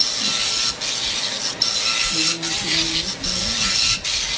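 Epson LX-310 9-pin dot-matrix printer printing its self-test page: the print head rasps across each line with a short break a little under once a second as it ends a line and feeds the paper. It prints straight through without stalling, its print head freshly cleaned.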